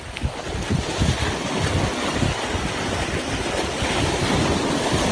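Sea waves washing and breaking against the boulders of a rocky shore, with a fuller surge of white water near the end. Wind buffets the microphone throughout.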